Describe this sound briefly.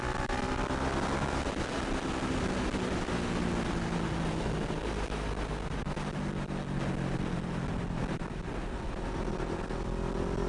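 CFMoto 400NK parallel-twin motorcycle engine heard from the rider's seat, pulling through the gears: its pitch climbs and drops back several times as it shifts. Steady wind rush buffets the microphone underneath.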